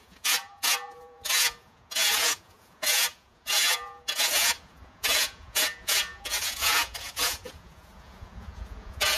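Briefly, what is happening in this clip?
Repeated scraping or sweeping strokes of a hand tool over a hard surface, in runs of quick short strokes broken by longer scrapes.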